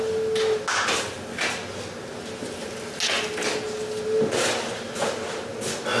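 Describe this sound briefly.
Hide being pulled and cut away from a hanging deer carcass: scattered sharp snaps and knocks.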